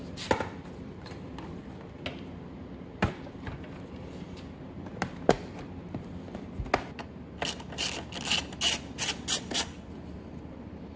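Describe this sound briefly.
A ratchet wrench working on the motorcycle's tank and shroud bolts: scattered clicks and knocks of the tool and parts.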